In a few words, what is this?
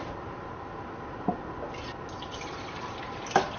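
pouring liquid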